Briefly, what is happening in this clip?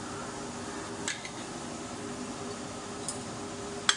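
Light clinks of a small glass bowl and a spoon being handled at the stove: four short knocks.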